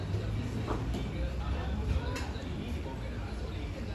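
Busy eatery ambience: indistinct voices over a steady low rumble, with a few light clicks.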